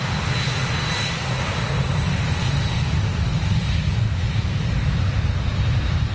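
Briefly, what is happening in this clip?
An airliner's engines running loudly as the plane passes, with a steady hiss and a faint high whine.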